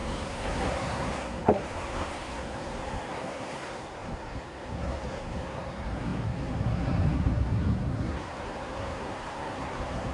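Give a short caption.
Wind and rushing water on deck of a Volvo Ocean 65 racing yacht sailing at sea, with waves surging against the hull and wind buffeting the microphone.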